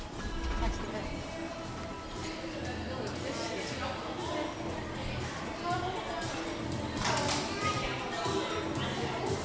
Magasin. Recorded during the workshop Urban/Sound/Interfaces